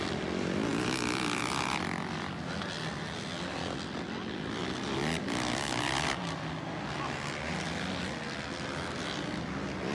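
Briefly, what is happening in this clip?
Race quad (ATV) engines on a motocross track, revving up and falling off again and again as riders accelerate, shift and slow for the obstacles.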